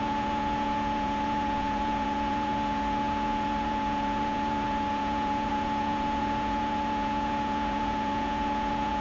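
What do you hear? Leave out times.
A steady hum made of several fixed tones over a faint hiss, with no change in pitch or level.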